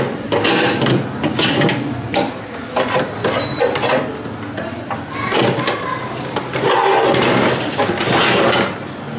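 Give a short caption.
Handling noise from an unplugged INGCO 2350W cut-off saw: irregular clicks, knocks and rattles of metal and plastic parts as the vise screw is cranked, the saw head is raised and lowered, and the blade guard is worked by hand.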